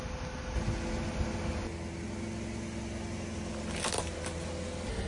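Car engine running at a slow crawl, a steady hum. About three and a half seconds in, two sharp cracks come as the tyre crushes a small object.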